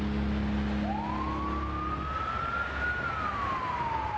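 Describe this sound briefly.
A wailing siren over a loud, even vehicle rush.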